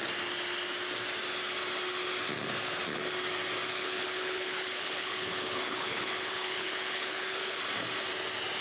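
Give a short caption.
Electric hand mixer running at a steady speed, its beaters whipping egg whites with powdered sugar in a plastic bowl.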